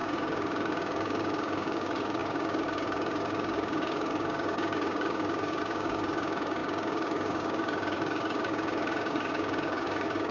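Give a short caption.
Home-movie film projector running with a steady, even mechanical whir.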